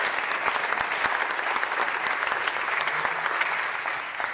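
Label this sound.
audience applause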